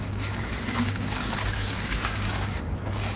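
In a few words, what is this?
tissue paper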